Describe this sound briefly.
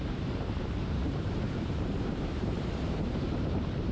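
Steady low rumble and rush of a car driving on wet streets: road, tyre and wind noise, with no engine note or other sound standing out.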